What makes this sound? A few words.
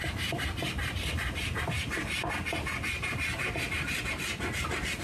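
chalk pastel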